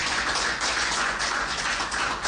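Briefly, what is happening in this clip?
A congregation clapping, many hands at once, starting just after the prayer ends.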